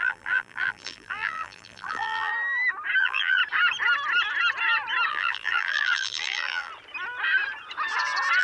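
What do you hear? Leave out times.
A flock of birds calling with honking calls.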